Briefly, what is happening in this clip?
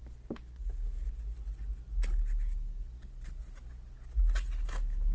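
Pages of a paperback book being opened and turned, with papery rustles and small clicks, and several dull low thuds from the book being handled.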